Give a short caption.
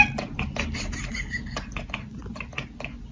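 A domestic cat chattering at something it sees through a window: a rapid run of jaw clicks with a few short chirps, the excited chatter cats make at prey they can't reach.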